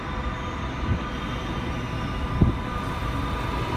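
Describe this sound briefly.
Siemens Desiro ML (class 460) electric multiple-unit train at a station platform: a steady rumble of the train's running and motor noise with a faint steady electric whine over it.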